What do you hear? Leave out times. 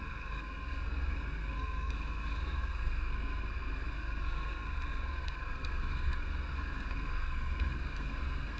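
A car driving along a gravel road, heard from close to the vehicle: a strong, uneven low rumble from the engine and the tyres on the loose surface, with scattered sharp knocks from stones and bumps.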